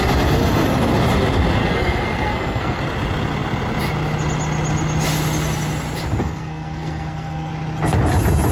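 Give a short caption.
Freightliner Econic rear-loader garbage truck's diesel engine idling steadily.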